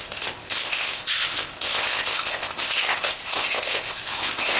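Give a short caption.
Aluminium foil crinkling and crackling in irregular runs of small clicks.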